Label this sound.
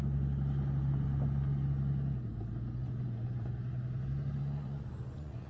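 SUV engine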